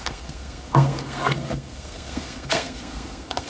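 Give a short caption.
Cardboard product boxes handled on a table: light rubbing and taps.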